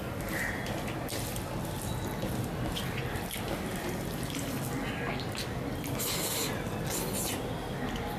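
Hand mixing rice and curry on a steel plate, with wet smacking and chewing sounds of eating by hand: scattered sharp clicks and a couple of short smacks.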